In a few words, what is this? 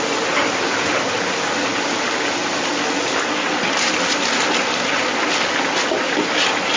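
frying pan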